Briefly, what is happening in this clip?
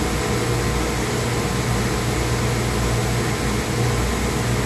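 Steady hum of running sludge-dewatering plant machinery: a low drone with a few steady tones over an even mechanical noise.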